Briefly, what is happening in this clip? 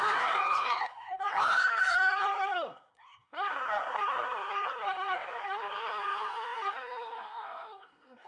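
People screaming in excitement.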